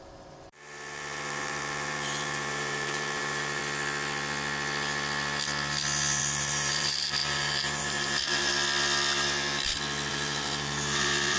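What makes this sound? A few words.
hand saw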